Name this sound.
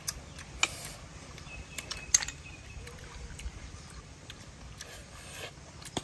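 eating snails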